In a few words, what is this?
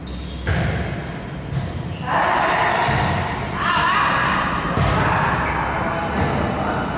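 volleyball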